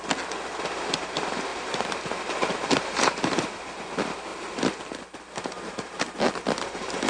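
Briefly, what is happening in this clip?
Creek water rushing over a small rock ledge: a steady hiss of whitewater, broken by many irregular crackles and sharp clicks.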